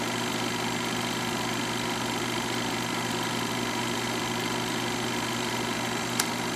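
Film projector running with a steady mechanical whirr and hum, two sharp clicks near the end, then dying away.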